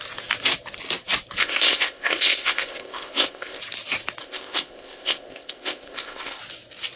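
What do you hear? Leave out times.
Glossy slime being squished and pressed by hand, giving a rapid, irregular run of sticky pops, clicks and crackles.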